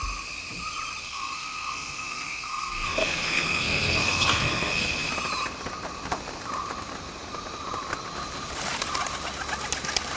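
Forest ambience: insects buzz steadily at several pitches, one of them pulsing, while birds call, growing louder about three seconds in. About six seconds in the sound cuts abruptly to quieter ambience with scattered bird chirps.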